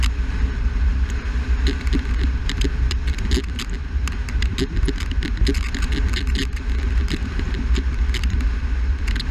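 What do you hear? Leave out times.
Wind buffeting the microphone of a camera mounted outside a moving car: a heavy low rumble with frequent crackles and rattles, over the car's own driving noise.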